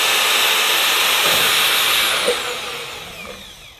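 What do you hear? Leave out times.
Vevor portable band saw, used handheld, running with its blade cutting through a thick-walled steel pipe.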